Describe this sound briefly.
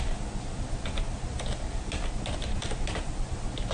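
Typing on a computer keyboard: irregular, quick key clicks over a steady low hum.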